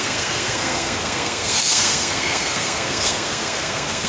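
Steady road and traffic noise inside a tour bus driving through heavy rain, with a short hiss about two seconds in.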